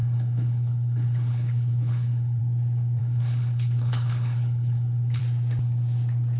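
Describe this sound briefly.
A steady low hum throughout.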